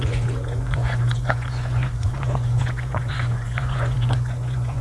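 Shih Tzu eating dry kibble from its bowl: irregular crunching and small clicks of teeth and tongue against the bowl as it licks it clean. A steady low hum runs underneath.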